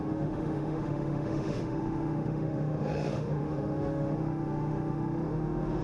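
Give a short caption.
A 1000 cc side-by-side UTV's twin-cylinder engine running at a steady cruising speed.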